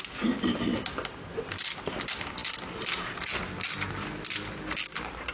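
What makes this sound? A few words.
ratchet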